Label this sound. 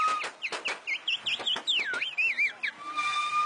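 whistle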